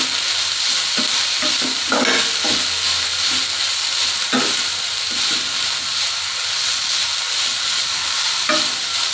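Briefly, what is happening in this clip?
Steel spatula stirring and scraping cooking drumstick flowers and ground coconut in a non-stick kadai, over a steady low sizzle, with irregular clicks as the spatula knocks against the pan.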